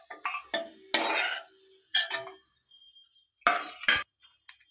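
Metal spoon scraping and clinking in a metal kadai as fried pirandai stems are scooped out onto a plate, with a few sharp knocks about half a second in and again about three and a half seconds in.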